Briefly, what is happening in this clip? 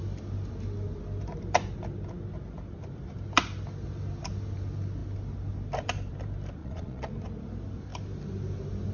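Screwdriver tightening the screws of an Acer Nitro laptop's plastic base cover.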